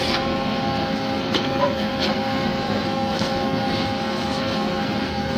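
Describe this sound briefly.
Steady electrical hum of a powered-up Haas SL-20 CNC lathe, holding several steady tones.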